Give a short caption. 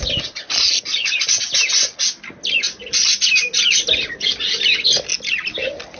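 Budgerigars chattering in bouts of rapid, scratchy high chirps and squawks, with short lulls between bouts.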